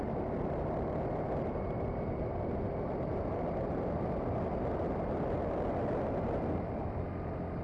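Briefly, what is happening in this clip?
Onboard sound of a Sodi RT8 rental kart's four-stroke engine at speed.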